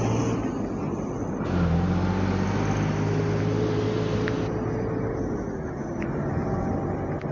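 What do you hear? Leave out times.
Muddy floodwater rushing across a road in a steady roar, mixed with the engines of queued trucks and cars running.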